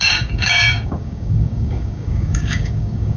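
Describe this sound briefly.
A series of light clinks and clicks from small hard objects being handled.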